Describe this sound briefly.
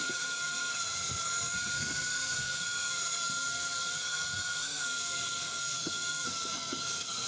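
Electric fishing reel winding in line under load, with a steady high motor whine.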